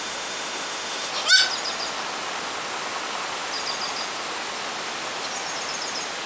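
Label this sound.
animal call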